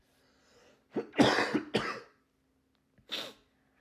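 A person coughing: a quick run of three or four coughs about a second in, then a single cough near the end.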